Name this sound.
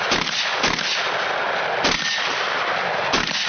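shotgun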